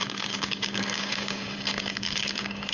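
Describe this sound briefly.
A small plastic sachet of fried onions crinkling as it is shaken and squeezed out over noodles: dense, irregular crackling throughout, over a steady low hum.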